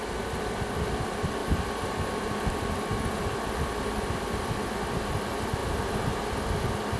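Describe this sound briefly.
Frigidaire FRA052XT7 5,000 BTU window air conditioner starting up.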